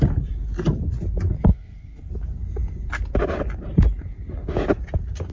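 Pickup truck's rear crew-cab door being opened by its outside handle: a sharp latch click about one and a half seconds in, then knocks and rustling as the door swings open.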